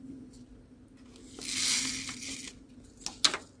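Small plastic bags of diamond-painting drills crinkling as they are handled: one rustle of about a second in the middle, then a couple of light clicks.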